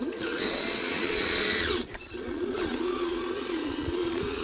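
Electric motor and gearbox of a loaded RC dump truck whining as it drives, the pitch rising and falling with the throttle and dropping away briefly about two seconds in.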